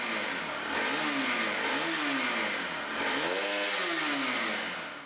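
Bajaj Pulsar NS200's single-cylinder engine being revved in several blips, its pitch rising and falling each time, under a loud hiss. It cuts off suddenly at the end.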